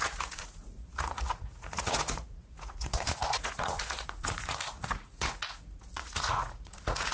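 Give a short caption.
A hardened plaster clay heart cracking and crumbling under thumb pressure.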